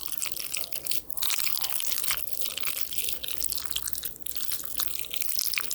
Sound effects > Other
Wet-Slimy-Squishy-Goo-Limo-Organs-Blood footsteps-ambience-fast movement-slowmovement HIGH QUALITY AUDIO
I made this sound using some raw chicken in a bowl, pretty wired to make but here is it for y'all!